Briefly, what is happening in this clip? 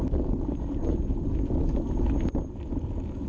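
A bike being ridden on a rough trail: a steady low rumble of tyres and wind on the microphone, with many clicks and rattles from the bike.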